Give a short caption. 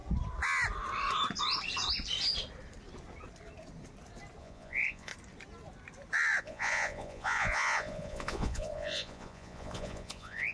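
A flock of house crows cawing.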